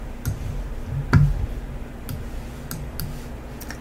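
About six short, sharp computer clicks at irregular spacing, the loudest about one and a half seconds in, over faint room hum.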